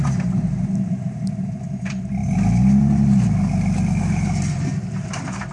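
Jeep Wrangler engine revving up and easing back twice, about three seconds apart, as it crawls over boulders, with a few sharp knocks from the rock.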